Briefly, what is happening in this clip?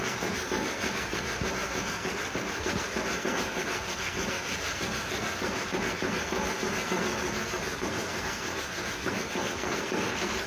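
Sandpaper on a small hand sanding block rubbed quickly back and forth over cured body putty on a car body panel, shaping and flattening a filled repair.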